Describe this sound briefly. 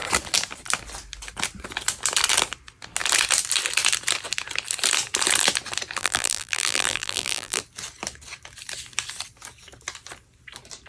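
Plastic trading-card pack wrappers (Panini Mosaic NBA packs) crinkling and tearing as they are ripped open by hand. The crinkling comes in long bursts with short pauses between.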